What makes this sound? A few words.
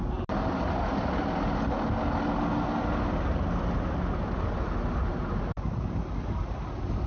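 bus engine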